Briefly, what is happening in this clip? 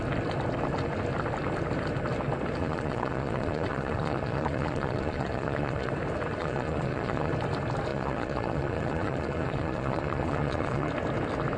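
Pot of champorado (chocolate rice porridge) boiling: a steady bubbling with many small pops.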